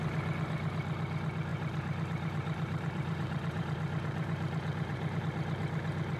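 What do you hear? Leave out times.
GM Scenicruiser bus's rear-mounted diesel engine idling steadily.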